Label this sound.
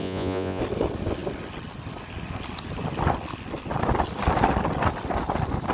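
wind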